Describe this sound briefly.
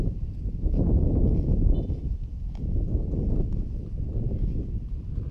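A hand digger scraping and chopping into wood-chip mulch and sandy soil, with crunching and rustling of the chips, in uneven bursts.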